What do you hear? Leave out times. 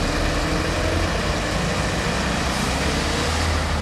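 Vehicle engine running amid street traffic noise.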